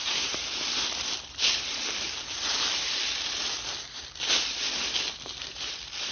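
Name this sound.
footsteps in leaves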